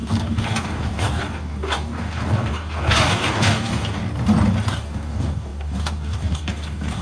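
Komatsu PC200-8 excavator's six-cylinder SAA6D107E-1 diesel running steadily, with irregular metallic clanks and scrapes as the bucket and its linkage work the rocky dirt.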